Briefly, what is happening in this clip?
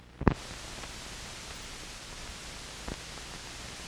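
Steady hiss of an old film soundtrack.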